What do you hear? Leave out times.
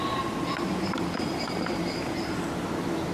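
European badgers and cubs moving about at the sett entrance: a scatter of faint sharp clicks and scratches as they scrabble and jostle in the soil, with thin high chirps coming and going.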